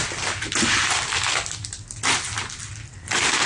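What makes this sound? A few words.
candy wrappers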